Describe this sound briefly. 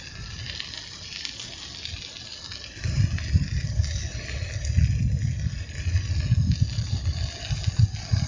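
Ride noise from a bicycle rolling along a paved street: a steady hiss of tyres and air past the microphone.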